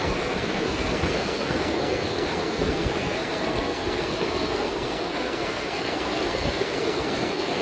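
Ocean surf breaking and washing up a sandy beach, a steady rush of water.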